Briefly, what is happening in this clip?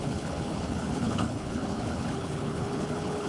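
Combine harvester running as it cuts barley: a steady mechanical drone with a held whine that wavers slightly.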